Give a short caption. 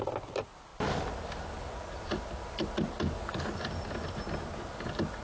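Screwdriver working the screws out of plastic dashboard trim: scattered light clicks and taps of metal tool and plastic.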